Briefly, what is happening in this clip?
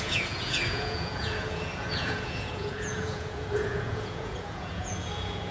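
Babblers calling.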